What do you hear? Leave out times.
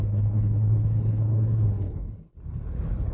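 Road and engine noise heard from inside a moving car, in several short cuts, one of them with a strong steady low engine hum.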